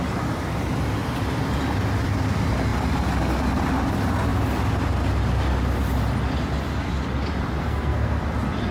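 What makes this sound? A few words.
traffic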